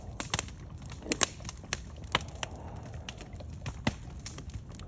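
Open fire burning under a bathtub of lead being melted, crackling with irregular sharp pops and snaps over a low, steady rumble.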